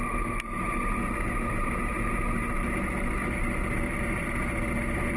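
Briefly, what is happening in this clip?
Honda CRF1000L Africa Twin's parallel-twin engine running as the bike is ridden on a gravel track, the engine note rising and falling with the throttle and dropping away briefly a couple of times.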